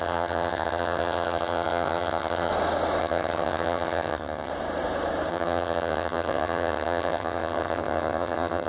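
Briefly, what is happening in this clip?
Cummins 6CTA turbo-diesel straight-six of a Pistenbully PB 280 D snowcat running steadily under load as the machine climbs slowly up a steep slope through deep fresh powder.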